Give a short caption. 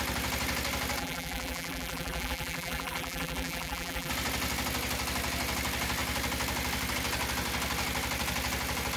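The engine driving a belt-driven puffed-snack extruder runs steadily with a rapid, even chugging pulse, while the machine pushes out a continuous tube of puffed snack.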